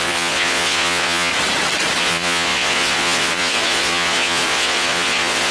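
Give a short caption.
Steady rain falling on window glass, a constant hiss of rain with many scattered louder drop taps.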